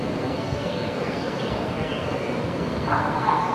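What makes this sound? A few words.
outdoor ambience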